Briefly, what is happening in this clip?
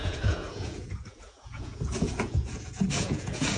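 A standard poodle sniffing and nosing around cardboard boxes while searching for a hidden peppermint scent: faint, irregular short sniffs and rustles.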